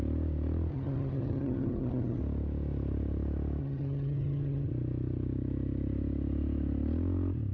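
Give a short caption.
Kymco Maxxer quad's engine running under a rider's changing throttle on a bumpy dirt trail, its note rising and falling and easing off several times, with rattling and scraping from the machine over the ruts.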